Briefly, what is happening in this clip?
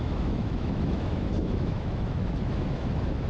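Steady low rumble of wind on the microphone, mixed with the road noise of a car driving slowly along a street.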